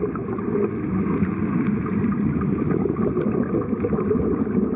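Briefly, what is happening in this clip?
Steady, muffled underwater rushing and bubbling, recorded underwater, from air escaping out of sea-walking diving helmets.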